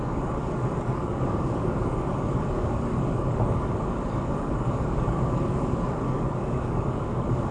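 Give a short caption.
Steady tyre and wind noise of a car cruising at about 70 mph on a highway, heard from inside the cabin.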